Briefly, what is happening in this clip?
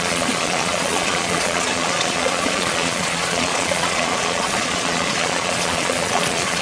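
Gentle forest stream flowing steadily, an even, unbroken trickling rush of water.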